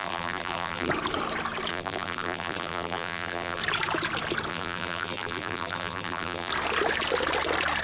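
Shallow stream water splashing and trickling as a cloth dip net made from a T-shirt is swept through it and lifted out, water pouring back through the fabric, with many small splashes throughout.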